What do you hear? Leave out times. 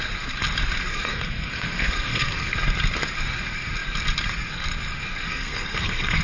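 Mountain bike riding fast down a dirt trail: tyres rolling over dirt and roots, with the bike rattling and clattering over the bumps, and low rumbling surges of wind and impacts on the camera microphone.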